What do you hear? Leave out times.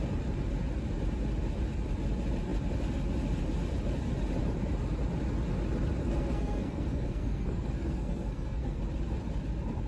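Steady road and tyre rumble with engine hum inside the cabin of a 2021 Porsche Macan S cruising at highway speed; the noise is mostly low and even throughout.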